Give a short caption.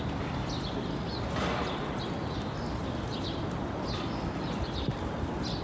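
Steady outdoor city background noise.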